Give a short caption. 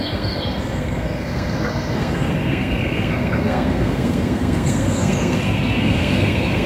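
Low rumble of an approaching vehicle, growing steadily louder.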